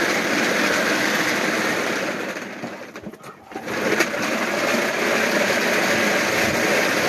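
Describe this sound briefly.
A dog-powered carpet mill running: the belt and rollers give a steady whirr as a dog runs on it, with several short lulls where the whirr drops away and picks up again.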